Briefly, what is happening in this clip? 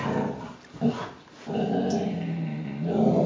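Afghan Hound puppy barking in separate bursts.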